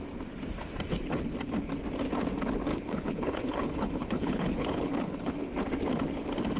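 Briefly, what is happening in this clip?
Electric mountain bike being ridden along a trail: a steady rush of tyre and wind noise full of small clicks and rattles, over a constant low hum.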